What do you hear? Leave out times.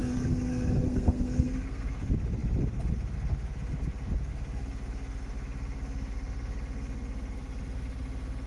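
Loader crane's engine-driven hydraulics running while the boom is raised and folded.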